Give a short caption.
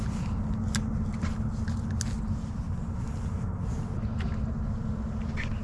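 A steady low mechanical hum from the boat.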